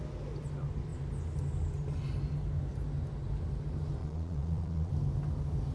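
Steady low rumble of a car's engine and tyres on the road, heard from inside the cabin while driving slowly.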